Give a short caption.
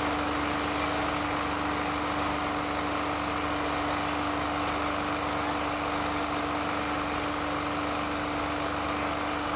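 Small petrol engine of a portable track-maintenance machine running steadily.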